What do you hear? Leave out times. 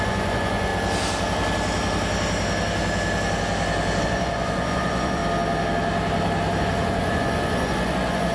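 Class 67 diesel locomotive's EMD two-stroke V12 engine running steadily as the locomotive moves slowly past, a loud low drone of several steady tones with a faint high whine over it.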